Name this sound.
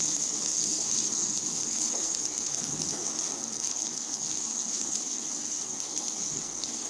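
welding arc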